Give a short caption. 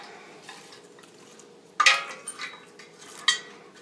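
Dry twigs being put into the BioLite stove's metal burn chamber: light rustling and scraping with several sharp clicks of wood against the metal.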